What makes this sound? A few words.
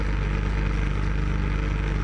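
lawn mower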